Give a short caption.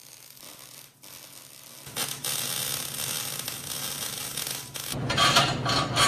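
Metalworking on a steel frame.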